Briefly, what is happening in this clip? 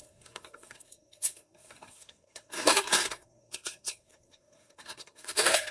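Small plastic decorations (sprinkles and clear plastic charms) dropped and scattered into a glass tray of slime, with plastic containers being handled.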